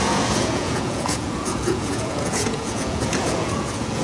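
Pen writing on workbook paper: the soft scratching of a series of short handwriting strokes.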